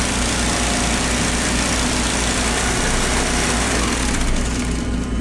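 Honda GC190 single-cylinder engine on a log splitter running steadily, then shut off about four and a half seconds in, its sound dying away to a low background hum.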